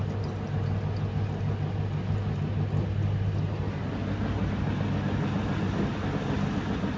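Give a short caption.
Samsung top-load washing machine running a towels cycle: a steady low motor hum as the drum turns, with drain water pouring and trickling into a steel sink.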